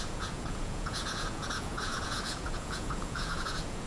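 Marker pen scratching across a whiteboard in a quick run of short strokes as a word is handwritten; faint.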